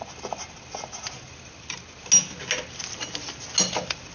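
Screwdriver tip clicking and scraping on a rear drum-brake wheel cylinder as its dust cap is pried off. The small light clicks are scattered throughout, with two sharper ones about halfway through and near the end.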